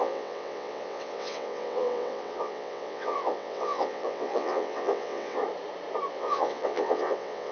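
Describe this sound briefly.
A 1/14-scale radio-controlled Liebherr 970 hydraulic excavator working its hydraulic pump and metal tracks as it climbs onto a lowboy trailer.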